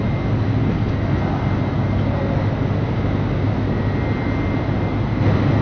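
Steady drone of a jet airliner heard from inside the cabin, low and even, with a faint steady high whine above it.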